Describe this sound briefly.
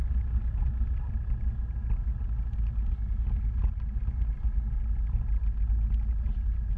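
Motorbike riding along a road: a steady low rumble of the engine and wind buffeting the microphone.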